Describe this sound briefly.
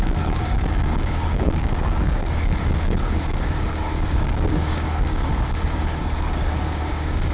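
Motorcycle engine running steadily while riding, with wind and road noise on the microphone.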